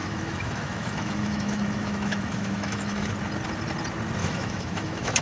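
Inside the cab of a moving Ashok Leyland Ecomet truck: a steady engine hum under road and tyre noise, with a sharp click near the end.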